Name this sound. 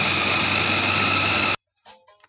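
food chopper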